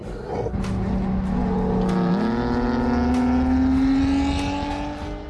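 Car engine revving under hard acceleration, its pitch jumping up about one and a half seconds in and then climbing steadily, over low road rumble.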